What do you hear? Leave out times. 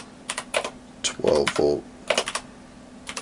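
Typing on a computer keyboard: short runs of sharp key clicks with pauses between them.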